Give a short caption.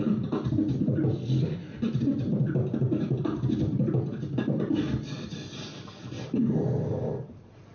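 Solo freestyle beatboxing: a fast run of mouth-made bass and drum sounds with quick clicks.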